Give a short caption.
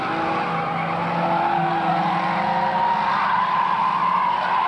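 Several small saloon race cars' engines running hard in a pack, their pitches rising and falling as they brake and accelerate through the corners.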